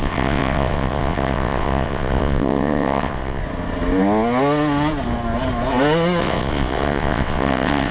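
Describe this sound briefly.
Yamaha YZ125 two-stroke dirt bike engine under hard riding, its pitch repeatedly climbing as the throttle is opened and dropping as it shifts or backs off, with rushing wind noise over it.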